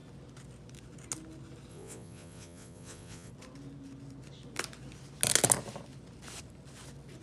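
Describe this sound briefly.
Kitchen shears snipping through red cloth.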